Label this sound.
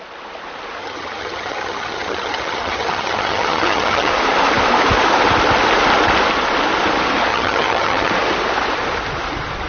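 water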